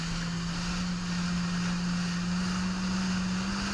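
Jet ski engine running at speed, one steady note slowly climbing in pitch, over a loud rush of water spray and wind.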